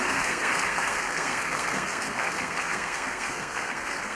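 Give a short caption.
Concert audience applauding steadily after an orchestral piece ends.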